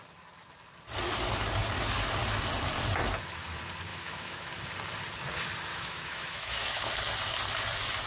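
Cream sauce bubbling and sizzling in a frying pan on low heat, starting about half a second in, with a short knock about two and a half seconds in.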